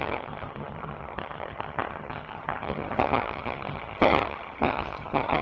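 Gunfire: a dense, irregular crackle of many shots that starts suddenly and keeps going, with a few louder cracks in the middle and near the end.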